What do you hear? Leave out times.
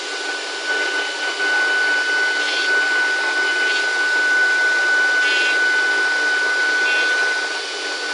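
Woodworking CNC router running, its spindle giving a steady high whine while the cutter routes grooves into a door panel, over a continuous rough cutting noise.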